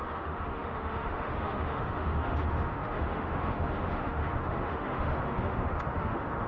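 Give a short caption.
Fat-tire e-bike riding on asphalt: a steady rush of wind on the microphone and tire noise, with a pulsing low rumble.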